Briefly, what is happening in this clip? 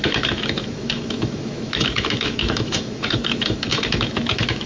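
Typing on a computer keyboard.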